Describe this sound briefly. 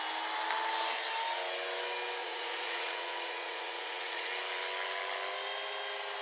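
450-size electric RC helicopter spooling up.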